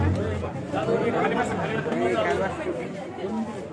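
Indistinct chatter of several people talking at once, with no single clear voice.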